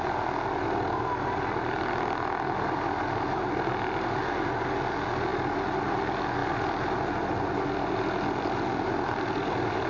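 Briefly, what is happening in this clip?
MD 500-series turbine helicopter hovering close by: steady rotor and engine noise that holds even throughout.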